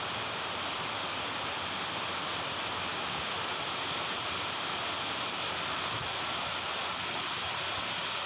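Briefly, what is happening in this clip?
Heavy rain pouring steadily onto a wet concrete rooftop and potted plants: a loud, even hiss with no pauses.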